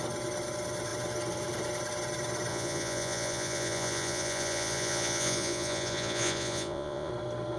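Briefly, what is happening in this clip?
Benchtop drill press motor running with a steady hum as the bit drills into a fiberglass rocket body tube.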